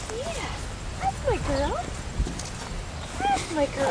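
Young Labrador Retriever puppies whining and squeaking: short calls that rise and fall in pitch, in three bouts, near the start, in the middle and near the end.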